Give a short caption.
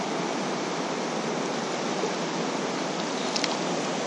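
Steady rush of fast river current flowing around a wading angler, close to the microphone.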